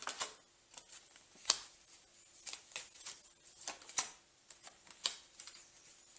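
Oracle cards being handled, drawn from the deck and laid down on a cloth-covered table: a scatter of light card snaps and flicks, the sharpest about one and a half seconds in.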